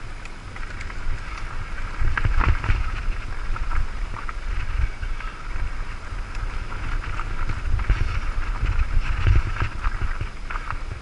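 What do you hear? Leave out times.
Mountain bike rolling fast down a rough dirt singletrack, heard from the bike itself: a continuous rumble and rattle over the bumps, with irregular knocks.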